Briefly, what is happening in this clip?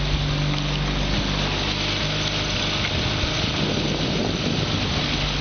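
Motorboat engine running steadily under way, with water rushing along the hull and wind on the microphone.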